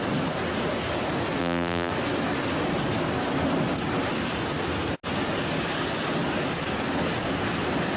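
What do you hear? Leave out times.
Heavy rain pouring down in a steady, loud hiss.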